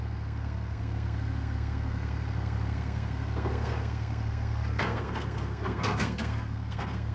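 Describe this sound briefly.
Universal 453 DT loader tractor's diesel engine running steadily.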